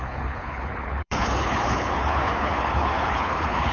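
Steady outdoor background noise with a low hum underneath, the kind of distant road-traffic rumble heard outdoors in a town at night. The sound cuts out completely for an instant about a second in, then returns slightly louder.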